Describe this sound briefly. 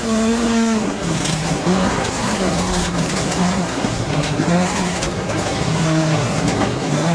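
Rallycross race car engine running hard at racing speed. Its pitch climbs and drops again and again as it is accelerated, shifted and lifted off through the corners.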